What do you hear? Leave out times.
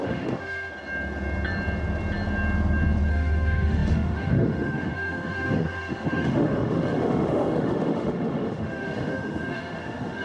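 Canadian National freight train passing: the diesel locomotives' low rumble.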